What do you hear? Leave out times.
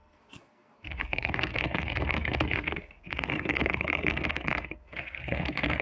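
Fast typing on a mechanical keyboard, close up. It starts on the aluminium EPOMAKER MS68 with EPOMAKER Flamingo linear switches, a clacky, high-pitched kata-kata.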